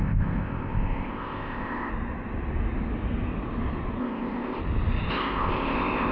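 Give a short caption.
A McDonnell Douglas MD-80-series airliner's two rear-mounted jet engines on landing approach.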